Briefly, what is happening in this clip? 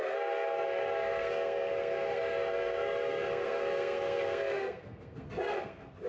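Steam chime whistle of Strasburg Rail Road No. 90, a 2-10-0 steam locomotive, blowing the grade-crossing signal as a chord of several notes: long, long, short, long, the last blast ending just as the engine reaches the crossing.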